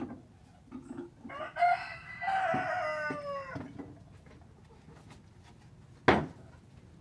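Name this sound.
rooster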